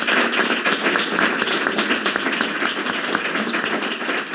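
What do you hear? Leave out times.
An audience applauding.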